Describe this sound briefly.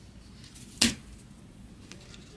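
A stack of 2020 Bowman baseball cards being flipped through by hand, card by card.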